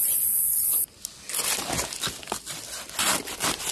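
A steady high hiss cuts off abruptly about a second in. It is followed by irregular crackling and rustling of dry leaf litter being handled and brushed aside on the forest floor around a bamboo shoot.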